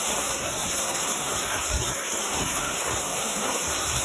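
Shallow creek running over rocks: a steady rush of water with a few brief low swells.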